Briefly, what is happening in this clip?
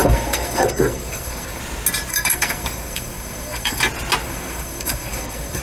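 Hand ratchet clicking in short, scattered bursts as screws are driven down to fasten the parking brake lever boot retainer to the floor, with faint clinks of metal tools.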